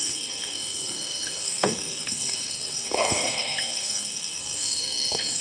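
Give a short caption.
Night insect chorus of crickets and other insects trilling steadily.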